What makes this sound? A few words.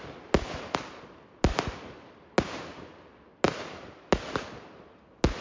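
firework cake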